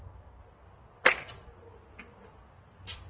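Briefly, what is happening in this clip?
Sharp clicks of a golf club striking balls on chip shots.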